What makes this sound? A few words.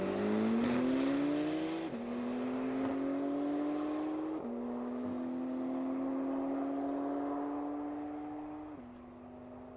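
race car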